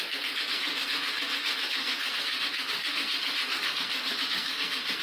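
Wooden pellet cat litter rattling in a plastic mesh sieve tray that is shaken rapidly back and forth, in an even rhythm of about six shakes a second. The shaking sifts the crumbled sawdust from used pellets through the mesh into the tub below.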